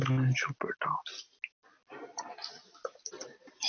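A brief murmur from a voice lasting about a second at the start, then a few faint, scattered clicks.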